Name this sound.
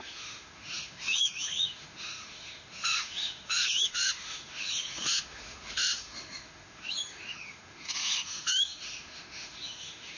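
parrot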